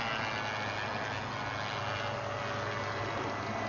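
Radio-controlled model aircraft's propeller motor running steadily while it taxis, a constant pitched hum with a thin high whine over it.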